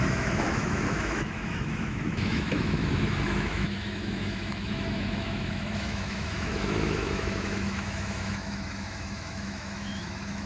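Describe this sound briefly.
Jeep CJ engine running as it drives up a shallow stream, with a steady wash of water around the tyres.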